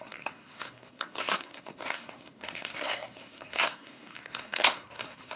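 Foil trading-card pack wrapper crinkling and rustling in irregular bursts as it is opened by hand.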